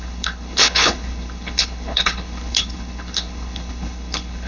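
Eating shrimp by hand, close to the microphone: a scattered run of about eight short, sharp, wet smacks and clicks.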